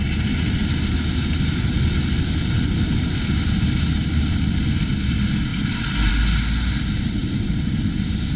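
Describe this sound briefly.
Dump truck engine running as its raised bed tips out a load of rock.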